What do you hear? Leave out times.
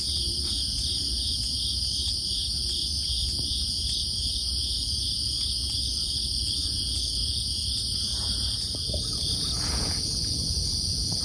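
Chorus of crickets and other insects.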